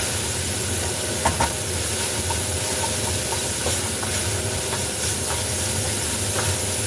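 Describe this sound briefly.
Food sizzling and frying in a nonstick pan over a gas burner as it is stirred, a steady hiss over a low hum. A few light knocks of the spatula against the pan.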